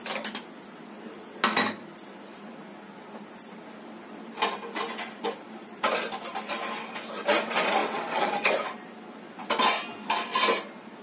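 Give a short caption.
Metal utensils and pots clinking and clattering on a kitchen counter.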